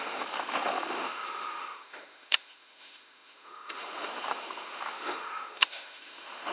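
Compact camera's motorized zoom lens whirring as it zooms in and out, with a sharp click about two and a half seconds in and again near six seconds. It is being tested after the camera was dropped and its lens cracked.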